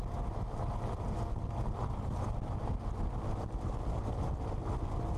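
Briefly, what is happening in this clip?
Vultee BT-13A Valiant's Pratt & Whitney R-985 nine-cylinder radial engine running steadily on the ground, heard from the open rear cockpit.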